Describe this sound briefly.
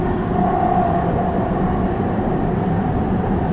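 Running sound of a JR West 321 series electric train with Toshiba IGBT traction equipment, heard from inside the car while travelling between stations.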